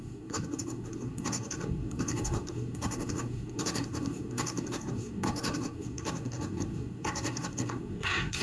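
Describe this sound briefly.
A scratch-off lottery ticket being scratched with a red scratcher coin: a long run of faint, quick scraping strokes across the card's coating.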